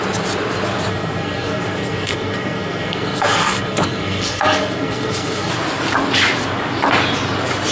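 Hands and dough knocking against metal baking trays: about half a dozen irregular sharp taps and knocks, the loudest two in the middle, one with a brief metallic ring, over a faint steady hum.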